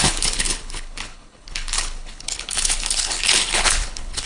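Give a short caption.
Foil trading-card pack wrappers crinkling and tearing open, with cards handled and slid against each other.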